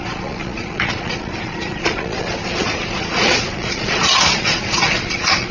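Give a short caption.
Close-up eating sounds: chewing and crunching on crispy roasted pig-head skin and meat, with fingers picking at the food.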